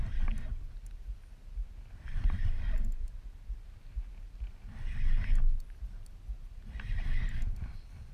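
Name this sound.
water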